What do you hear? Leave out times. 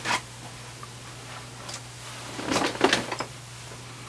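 A man moves about and sits down into a black padded bowl chair: scattered soft knocks and fabric rustles.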